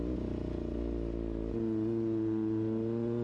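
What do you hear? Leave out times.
Kawasaki ZX-25R's 249 cc inline-four with an SC-Project exhaust, heard from the rider's seat: the revs drop as the bike slows, hold low with a few brief dips and blips.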